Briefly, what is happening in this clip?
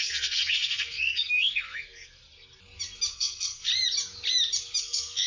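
Icterine warbler singing.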